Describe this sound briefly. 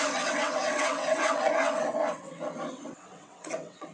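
A metal ladle stirring and scraping a liquid inside a non-stick saucepan, with a ringing tone from the pan.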